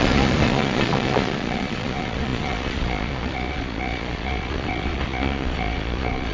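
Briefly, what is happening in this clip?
Freight train rolling past on the rails with the EF67 electric banking locomotive pushing at the rear.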